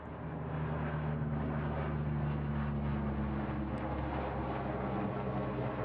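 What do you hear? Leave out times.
C-130E Hercules four-engine turboprop flying low overhead, its propellers giving a loud steady drone.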